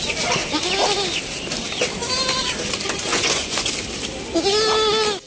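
Kodi goat kids bleating: a short call about half a second in, a few fainter calls after it, and a longer, louder bleat near the end.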